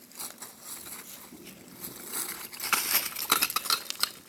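Footsteps crunching through dry fallen leaves, an irregular run of crackles that grows louder about halfway through.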